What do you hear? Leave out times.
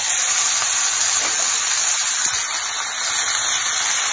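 Marinated chicken pieces sizzling in hot oil in a pressure cooker: a burst of sizzle as they go in, settling into a steady hiss.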